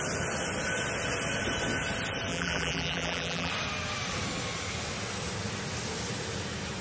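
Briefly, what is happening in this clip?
A-10C Thunderbolt II's twin TF34 turbofan engines running.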